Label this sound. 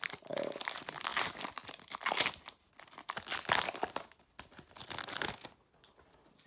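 foil wrapper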